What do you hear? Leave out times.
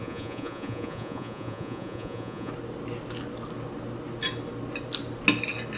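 A metal spoon clinking and scraping against a ceramic plate while scooping rice.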